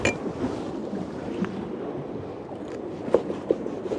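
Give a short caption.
Mackerel being handled and cut with a knife on a metal mesh pier deck.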